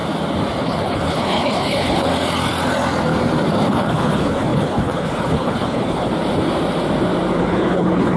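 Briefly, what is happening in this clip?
Strong wind buffeting the microphone over breaking surf.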